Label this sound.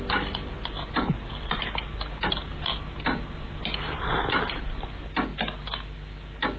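cutlery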